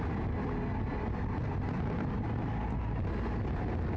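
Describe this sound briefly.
Massed fireworks going off continuously, the many bursts blending into one steady, heavy rumble with faint crackling above it.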